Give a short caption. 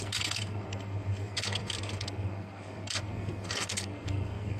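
Irregular metallic clinks and taps from a steel breastplate and a steel rule being handled and set down on a metal workbench while crease lines are marked out. A steady low hum runs underneath.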